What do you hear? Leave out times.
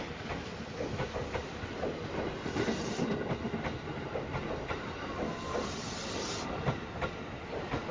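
A JR 205 series 5000-番台 electric train running past, its wheels clacking over the rail joints.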